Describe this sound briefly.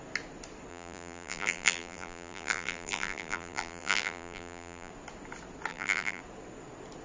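Foil-paper seal being peeled off the plastic tray of a Kinder Joy egg: an irregular run of sharp crackles and clicks of foil and plastic.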